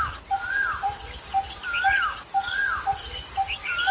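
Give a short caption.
Birds chirping and singing: high rapid twittering and a run of about six short rising-and-falling whistles over a string of quick lower notes.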